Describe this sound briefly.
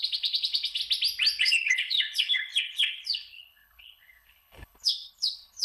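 White-rumped shama (murai batu) singing.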